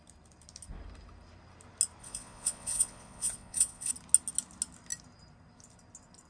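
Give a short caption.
A utensil tapping and scraping against a blender jar as thick spice paste is knocked out of it.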